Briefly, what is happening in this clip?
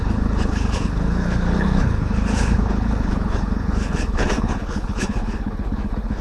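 Honda CRF300 Rally's single-cylinder four-stroke engine running as the bike is ridden along a rough track, with a few sharp knocks over the ride.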